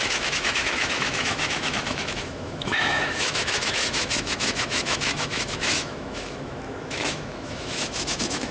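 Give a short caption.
A cloth rubbing briskly over a grouted glass-tile mosaic, buffing off the dried grout haze to bring up the shine.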